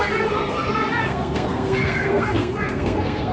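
Children's voices and chatter from several people at once, many overlapping voices with none standing out clearly.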